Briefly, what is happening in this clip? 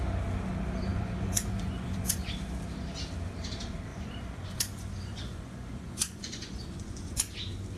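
Birds chirping.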